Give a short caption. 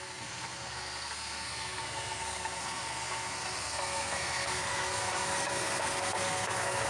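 Steam-hauled train behind a class 19D steam locomotive approaching and passing, growing steadily louder throughout.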